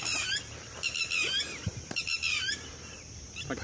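Short runs of high-pitched, squeaky chirping calls of small birds, repeating about once a second.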